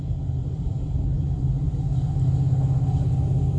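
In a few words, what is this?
diesel train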